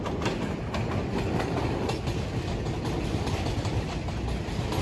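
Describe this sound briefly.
R188 subway train running on the track, with wheels clacking over the rail joints.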